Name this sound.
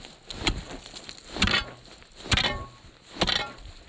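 ice chisel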